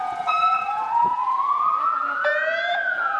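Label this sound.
siren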